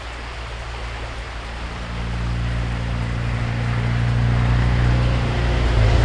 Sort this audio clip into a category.
Soundscapes > Nature